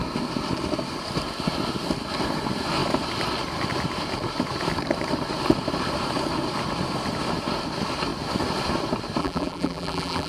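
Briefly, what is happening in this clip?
Steady rushing noise of a dog sled on the move over snow, with wind on the microphone.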